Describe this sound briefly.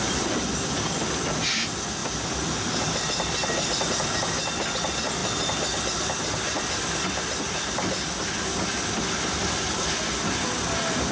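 Krauss steam tram locomotive running, with a steady hiss of steam and the rumble of the running gear heard from the cab.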